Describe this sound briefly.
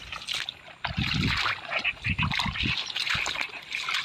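Footsteps in sandals splashing and squelching through shallow swamp water and mud.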